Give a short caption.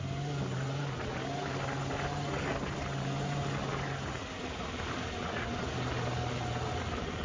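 Sandrail engine running under load.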